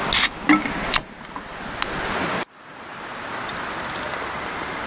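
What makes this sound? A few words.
stream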